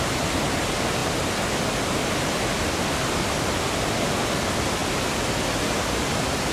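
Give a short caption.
Steady rush of a rain-swollen mountain stream.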